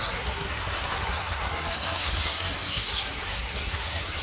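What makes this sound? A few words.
songbird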